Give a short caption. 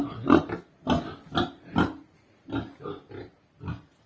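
Domestic pigs grunting.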